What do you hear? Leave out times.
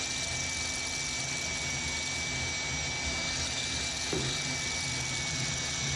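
Milwaukee portable band saw running steadily as its blade cuts slowly down through a metal tube, a continuous motor hum with a steady high whine from the blade.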